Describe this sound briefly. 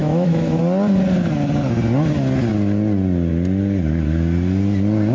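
Sport motorcycle engine revving up and down over and over.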